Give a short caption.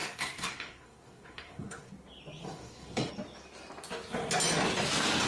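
Metal parts and bolt hardware being handled during assembly.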